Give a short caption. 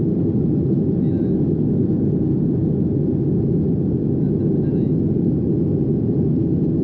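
Steady low rumble of an airliner's engines and airflow heard inside the passenger cabin, holding an even level throughout.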